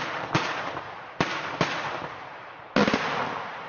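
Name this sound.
fireworks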